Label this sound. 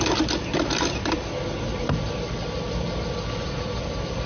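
clattering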